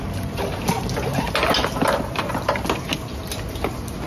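Hands working on a truck's wiring harness and plastic connectors: irregular light clicks, knocks and rattles, busiest about one and a half seconds in.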